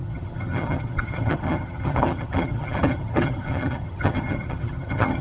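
Hotpoint WMFUG 942 front-loader's drum tumbling a wet, sudsy washload, water sloshing and splashing with irregular soft slaps about twice a second, over a steady low hum. This is the main wash of a bed & bath 60° cycle, nearly heated to 60°C.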